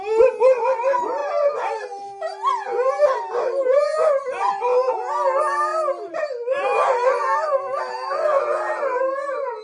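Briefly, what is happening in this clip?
Two Alaskan malamutes howling together: one holds long, slowly falling low notes while the other's howls waver higher.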